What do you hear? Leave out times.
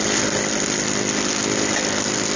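Miniature Lutz Hielscher live-steam engine running steadily, driving a small dynamo and trip hammers through belts and reduction gearing: a steady whirring hum over a hiss, with scattered light ticks.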